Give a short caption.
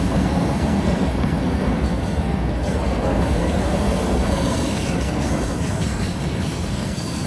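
Freight train cars, tank cars and covered hoppers, rolling past on a curve: a steady, loud rumble and clatter of steel wheels on rail, with high-pitched wheel flange squeal that comes and goes.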